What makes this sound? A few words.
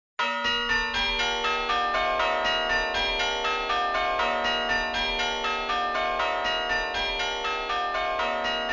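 bells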